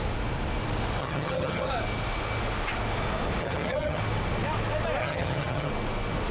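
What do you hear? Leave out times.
Steady rushing wind and the drone of the propeller engine through the open door of a small jump plane in flight, with brief voices breaking through the noise now and then.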